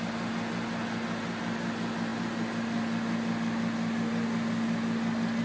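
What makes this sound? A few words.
machine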